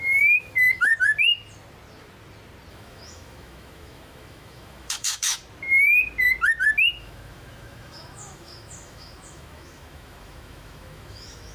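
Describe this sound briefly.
Female white-rumped shama calling.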